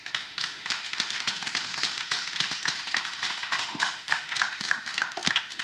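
Congregation applauding: many hands clapping in a dense, steady patter that eases just before the end.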